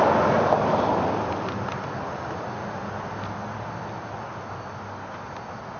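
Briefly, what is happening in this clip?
Small single-cylinder-class lawn tractor engine.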